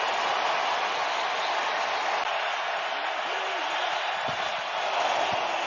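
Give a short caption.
Stadium crowd noise: a steady din of many voices that holds at an even level throughout.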